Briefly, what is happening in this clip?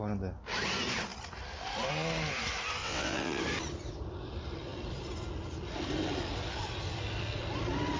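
Electric motor and geartrain of a YK4106 Rubicon 1/10 RC rock crawler whining as it crawls over rocks and tree roots, the pitch wavering with throttle and load.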